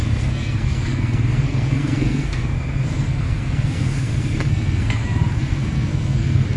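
Domestic cat meowing briefly, over a steady low rumble.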